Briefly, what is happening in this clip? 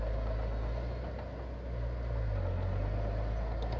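Heavy diesel earthmoving machinery running steadily at a construction site.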